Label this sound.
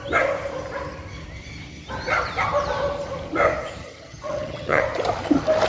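animal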